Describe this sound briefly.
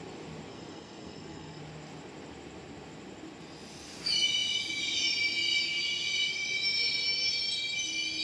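Passenger train 53064 running through the station.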